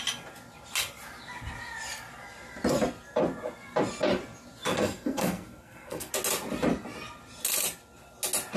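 Hand tools and loosened engine-bay parts clicking and clanking while an air cleaner housing's bolt and hose clip are undone: irregular separate knocks, one sharp click near the end the loudest.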